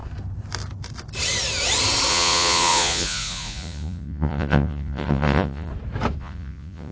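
Cordless drill running for about two seconds while drilling a pilot hole in the plastic bumper cover, its motor pitch falling as the trigger is released. A few knocks and rattles follow.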